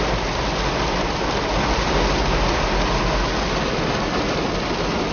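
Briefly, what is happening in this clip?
Heavy rain falling on a car's roof and windows, heard from inside the cabin: a steady hiss with a steady low rumble underneath.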